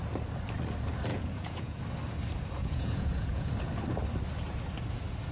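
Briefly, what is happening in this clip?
Off-road 4x4 vehicle's engine running at low revs.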